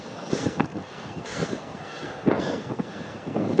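Wind gusting on the microphone in soft swells about once a second, with a scatter of small crackles and ticks, in light rain.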